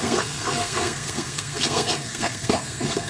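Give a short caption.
Wooden spoon stirring and scraping a thick melted chocolate-and-honey mixture around a nonstick frying pan, a steady rubbing sound.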